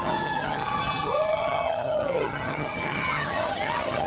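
Fairground ride sound system playing a repeated wailing call that rises, holds for about a second and falls away, like a drawn-out "whoa", about every two and a half seconds, over a steady noisy rush of the spinning ride.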